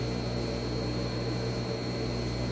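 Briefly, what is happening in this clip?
Steady electrical hum with a thin, faint high whine above it, unchanging throughout.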